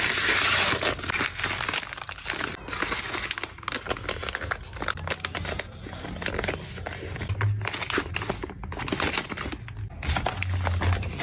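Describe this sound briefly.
Crinkling and rustling of a pink mailer bag as it is folded and handled by hand, many small irregular crackles.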